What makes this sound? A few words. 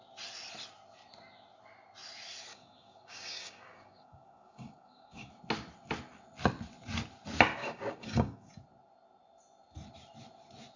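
vegetable peeler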